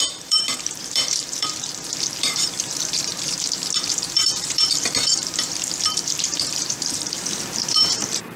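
A metal spoon stirring shells and cheese in a ceramic bowl, clinking against the bowl many times at an irregular pace with short ringing notes, over the soft noise of the sauce-coated pasta being turned. The stirring stops abruptly near the end.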